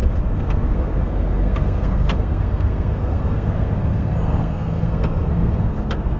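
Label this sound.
truck engine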